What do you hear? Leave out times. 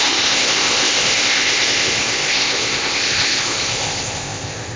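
Warm sugar syrup poured into semolina roasted in hot ghee, sizzling and bubbling.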